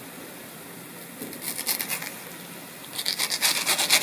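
A knife slicing through soft mango flesh and scraping the cutting board: a quick run of short strokes that starts about three seconds in and grows louder.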